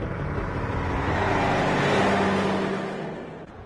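A road vehicle passing by, its tyre and engine noise swelling to a peak about halfway through and then fading away.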